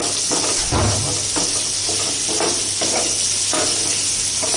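Chopped onions sizzling in hot oil in a nonstick kadai as they are sautéed until brown. A wooden spatula stirs them, scraping and knocking against the pan a few times; the loudest knock comes about a second in.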